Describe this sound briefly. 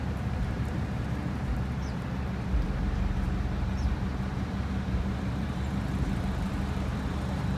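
Steady low rumble of idling car engines and parking-lot traffic, with a few faint, brief high chirps from small birds.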